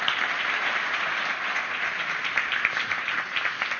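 Audience applauding steadily after a conference talk.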